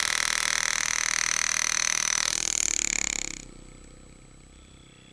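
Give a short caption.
Powered engraving handpiece driving a graver through 304 stainless steel while cutting shading lines, a steady buzz.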